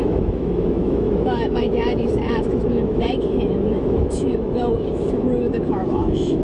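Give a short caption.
Automatic car wash running over the car, heard from inside the cabin: a loud, steady rush and rumble of water spray and a rotating brush against the body and windows.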